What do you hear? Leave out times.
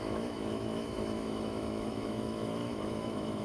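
Yamaha YZ dirt bike engine running hard under way on a trail.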